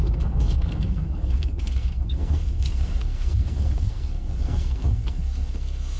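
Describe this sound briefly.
Jeep Gladiator driving with a steady low rumble, with a few light knocks and creaks.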